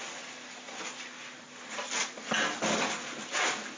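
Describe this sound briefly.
Unboxing handling noise: a cardboard box being tipped and set down and a snare drum in a cloth bag lifted out, with rustling and scraping of cardboard and fabric. A few sharp knocks stand out.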